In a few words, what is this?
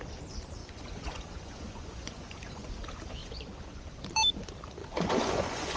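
beaver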